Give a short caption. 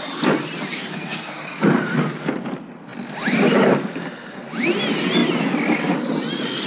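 Electric RC monster truck's motor whining, its pitch rising and falling as the throttle is worked while the truck spins donuts in the snow, with a couple of short knocks.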